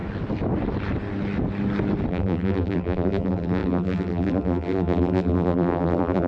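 Cessna 208B Grand Caravan single-engine turboprop on landing approach, a steady propeller-and-engine drone growing louder as it nears, with wind buffeting the microphone.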